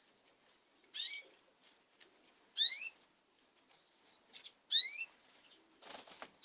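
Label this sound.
finch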